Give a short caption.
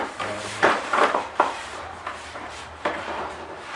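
Cardboard packaging being opened and handled: the box's flaps pulled open and folded back.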